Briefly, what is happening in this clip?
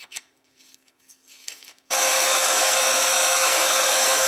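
Short scrapes and rubs as the wooden handle halves and the steel tang and guard of a knife are handled and fitted together.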